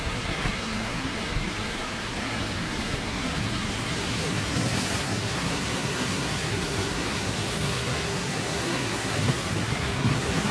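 Wind buffeting a camera's microphone, giving a steady rushing noise with an uneven low rumble.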